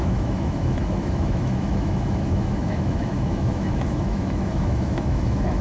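Steady low rumble of a Southwest Boeing 737 taxiing, its jet engines at low taxi power, heard from inside the passenger cabin. A short click sounds near the end.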